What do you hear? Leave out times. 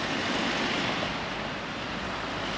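Street traffic noise on a town road, a steady rush of passing vehicles.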